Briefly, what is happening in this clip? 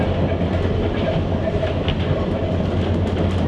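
Manx Electric Railway Vestibuled Saloon No.6 tramcar running along the line, heard from inside the saloon: the rumble and clatter of the wheels on the rails under a steady whine from the motors and gears.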